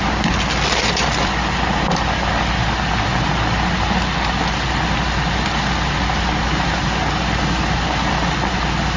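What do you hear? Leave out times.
Thick rose tteokbokki sauce bubbling and sizzling in a nonstick frying pan, over a steady low hum, with a spoon now and then clicking against the pan as it is stirred.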